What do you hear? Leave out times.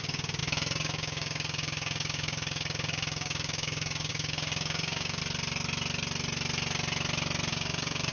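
Motorized outrigger boat engine running steadily, heard from aboard with a wash of water and wind noise.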